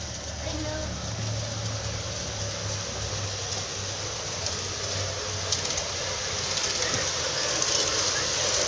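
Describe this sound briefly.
G-scale model diesel locomotive running on garden track toward the microphone: a steady rolling, whirring noise that slowly grows louder as it approaches, over a low steady hum.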